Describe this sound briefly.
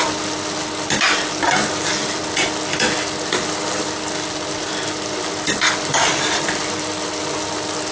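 Wooden spoon stirring rice frying in a stainless saucepan: irregular clicks and scrapes of the spoon against the pan, about ten of them, over a steady sizzle.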